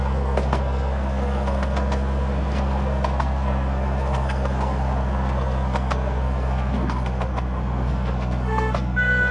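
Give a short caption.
Miniature railway locomotive's engine running at a steady drone.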